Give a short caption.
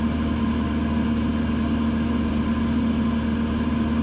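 Single-engine light airplane's piston engine and propeller droning steadily in cruise, heard inside the cockpit.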